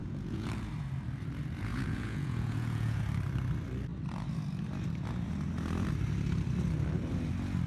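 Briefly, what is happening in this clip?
Motocross dirt bike engines racing past, repeatedly revving up and dropping back as the riders accelerate, shift and jump.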